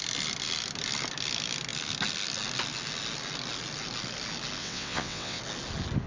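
Fishing reel being cranked as a fish is reeled in, a steady whirring with a few faint ticks, and a few low thumps near the end.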